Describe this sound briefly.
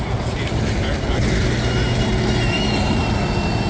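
City bus driving past.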